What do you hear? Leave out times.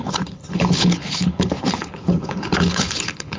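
Irregular clicks, taps and rustling as a small parts box and its packaging are handled and opened.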